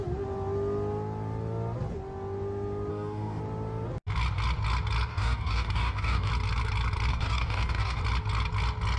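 Chevrolet Corvette C7 Z06's supercharged 6.2-litre V8 accelerating hard, its pitch climbing, dropping at an upshift about one and a half seconds in, then climbing again. It cuts off abruptly and gives way to a loud, even pulsing beat, about three to four pulses a second.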